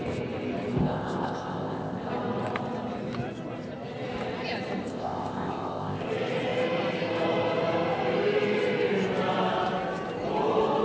voices in front of the church, singing inside